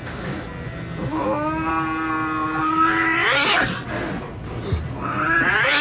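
Japanese domestic cat yowling while held down for paw treatment: a long, low, steady yowl that climbs into a screech and breaks off, then a second, shorter yowl that rises sharply and cuts off. The cries are the cat's protest at being restrained and handled.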